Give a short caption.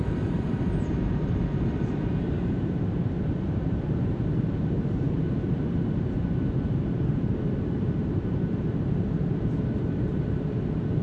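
Cabin noise of a Boeing 737-700 on its landing approach, heard at a window seat over the wing: a steady low rumble of airflow and jet engines.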